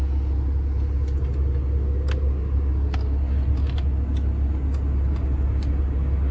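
Steady low rumble of road and drivetrain noise inside the cabin of a moving Citroën C6, with a few faint clicks scattered through it.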